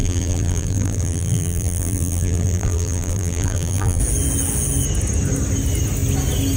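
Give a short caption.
Insects chirring in one steady high, unbroken trill, with faint short bird chirps and a low hum underneath.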